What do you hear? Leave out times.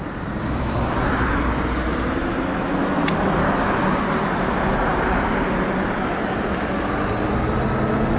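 Steady rush of wind on the microphone with fat-tyre road noise from a Nakto F6 electric fat bike cruising under throttle.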